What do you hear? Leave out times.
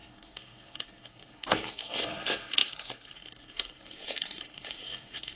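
Plastic shrink wrap on a Blu-ray case being cut open and torn off by hand.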